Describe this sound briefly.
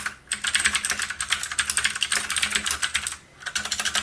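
Fast two-handed typing on an Ajazz K670T wireless mechanical keyboard with blue clicky switches: a dense, continuous stream of key clicks, a much more muted blue switch than most.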